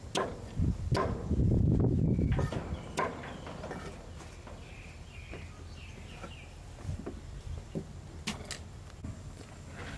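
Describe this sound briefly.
A blade chopping on a wooden board.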